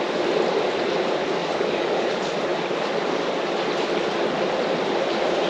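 Steady rain falling, an even hiss of water with no change in level.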